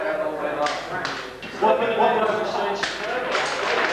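Several people talking indistinctly in a room, with a few sharp clicks or knocks about a second in and again around three seconds in.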